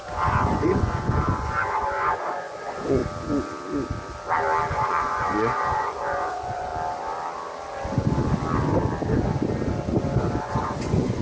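Gusting wind buffeting the microphone in low rumbles, easing off in the middle and returning strongly about seven and a half seconds in, over a steady hum made of several even tones.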